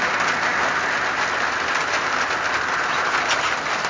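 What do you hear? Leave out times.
Jet engines of a taxiing Airbus A319 airliner: a steady, distant rushing hum.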